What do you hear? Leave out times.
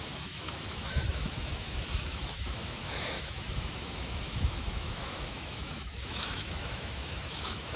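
Irregular low rumbling of movement and handling noise on a body-worn camera microphone, with faint rustling and a few light clicks.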